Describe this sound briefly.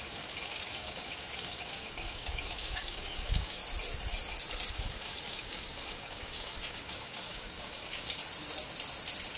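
Heavy rain pouring steadily as an even hiss.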